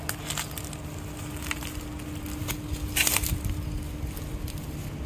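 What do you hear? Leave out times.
Dry grass and dead leaves rustling and crackling in scattered snaps.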